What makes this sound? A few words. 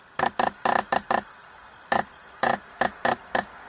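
camera handling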